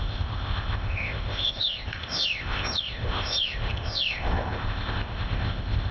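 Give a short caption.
Steady background hum of distant engine noise.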